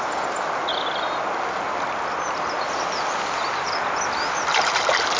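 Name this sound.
bird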